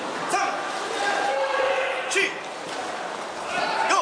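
Indistinct voices echoing in a large sports hall, over a steady background murmur.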